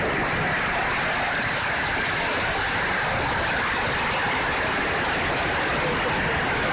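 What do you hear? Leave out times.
Torrential rain driven by very strong wind, a loud, steady rush of rain and wind.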